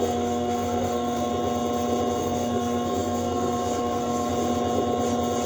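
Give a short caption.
Vevor mini metal lathe running steadily, its motor and gear drive giving a constant whine while the cutting tool turns down a small nitro-engine cylinder sleeve.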